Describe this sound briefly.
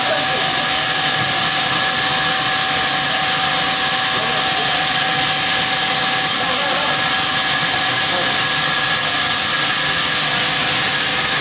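Sawmill saw running and cutting through a log.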